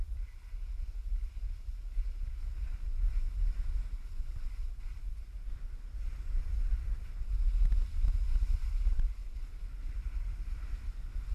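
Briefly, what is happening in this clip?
Wind buffeting a GoPro camera's microphone as a skier runs downhill.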